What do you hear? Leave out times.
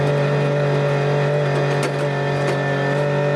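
Kubota tractor's diesel engine running steadily at working revs.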